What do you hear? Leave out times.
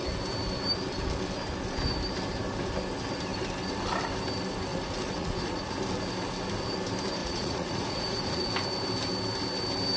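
Hydraulic pump of a Lesu PC360 RC excavator running with a steady hum and a thin high whine. The whine grows louder in a couple of stretches as the boom, bucket and slew are worked.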